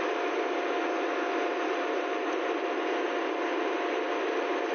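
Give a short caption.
Steady, loud machinery noise of a ship's engine room.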